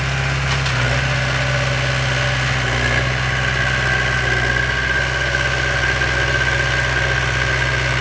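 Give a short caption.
Heavy diesel engines of a bulldozer and an excavator running steadily under working load. The low engine note shifts a few times as the load changes.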